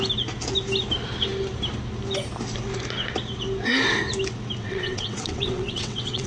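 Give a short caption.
Baby chicks, Easter Eggers and Barred Plymouth Rocks a few days old, peeping continuously: many short, high chirps overlapping.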